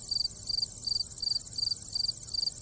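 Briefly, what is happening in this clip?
Crickets chirping steadily.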